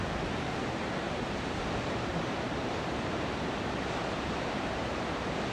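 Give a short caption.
Steady rushing wash of distant surf breaking on the beach, mixed with wind.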